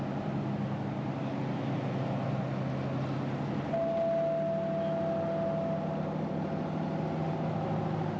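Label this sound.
boat engine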